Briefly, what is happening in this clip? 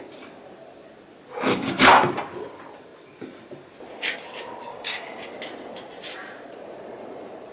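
Large kitchen knife cutting through firm raw quince with a crunching, rasping sound.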